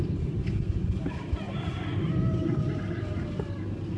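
A distant pitched animal call, one held call of about two seconds starting about a second in, over a steady low rumble.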